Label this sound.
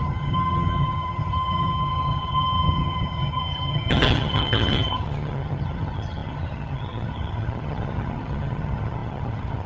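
level crossing bell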